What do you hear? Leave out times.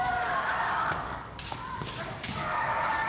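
Kendo fencers' kiai, long wavering shouts, with several sharp clacks of bamboo shinai striking, echoing in a gymnasium.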